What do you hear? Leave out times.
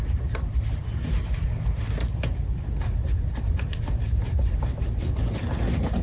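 Screwdriver turning a grounding screw into a floodlight socket's cover plate: faint, scattered small clicks and scrapes of metal.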